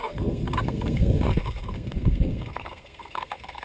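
Mountain bike rattling and knocking as it rides down a rough rocky trail and steps, with a dense rumble of tyre and frame impacts for about the first two and a half seconds, then lighter scattered ticks.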